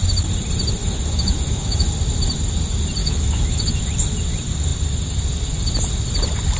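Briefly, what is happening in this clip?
Steady insect chorus.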